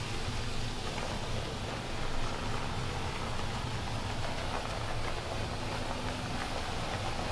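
Hot-water extraction carpet-cleaning wand pulled across carpet: a steady hiss and rush of suction drawing water and air up through the wand, with a faint low hum underneath.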